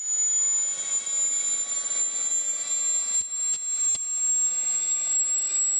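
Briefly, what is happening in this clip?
Army Air Corps Gazelle helicopter's Turbomeca Astazou turboshaft engine starting up.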